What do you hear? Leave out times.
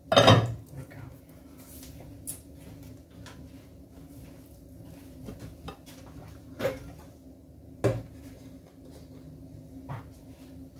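Kitchen pots and utensils being handled.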